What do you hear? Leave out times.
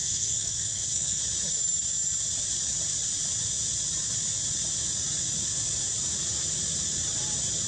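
Steady, high-pitched drone of insects calling in chorus, unchanging throughout, over a low rumble.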